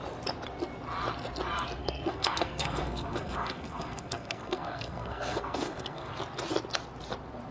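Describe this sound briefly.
Close-miked chewing and biting of a person eating braised squid tentacles and greens, with many short sharp mouth clicks.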